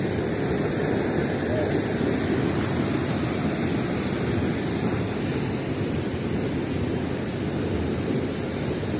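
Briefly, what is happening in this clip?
Steady rush of water pouring through a weir's sluice gates, an even noise that holds without let-up.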